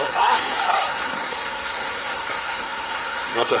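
A narrow-gauge diesel locomotive idling with a steady low rumble. A person calls out briefly in the first second, and talk starts near the end.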